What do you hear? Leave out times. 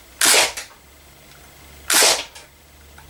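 Crosman DPMS SBR CO2-powered 4.5 mm BB rifle firing single shots.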